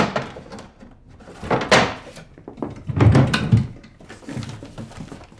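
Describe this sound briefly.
Objects being handled and knocked about on a wooden desk: irregular knocks, thuds and clatter as someone rummages over it, with a few louder knocks.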